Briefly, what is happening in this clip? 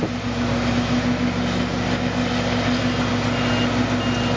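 The Caterpillar 3412 V12 diesel engine of a Diamond tub grinder running loud and steady.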